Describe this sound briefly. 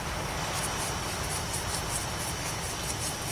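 Bristle paintbrush scrubbing and dabbing paint into plaster rock castings: a long run of quick, dry, scratchy strokes.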